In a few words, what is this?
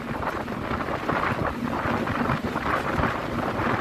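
wind noise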